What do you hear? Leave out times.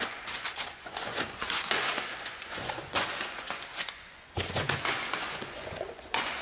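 New exhaust parts being unpacked and handled: packaging rustling, with irregular clinks and knocks of metal parts against each other and the table.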